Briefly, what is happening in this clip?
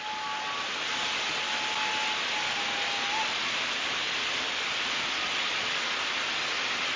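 Märklin H0 model train running past on the layout.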